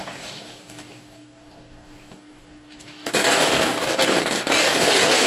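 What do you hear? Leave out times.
Pellet bedding poured into a hard plastic kiddie pool.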